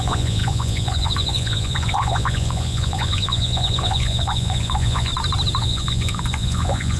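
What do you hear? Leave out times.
A small 5 V solar fountain pump's jet of water splashing back onto the pond surface, a steady patter and trickle of droplets.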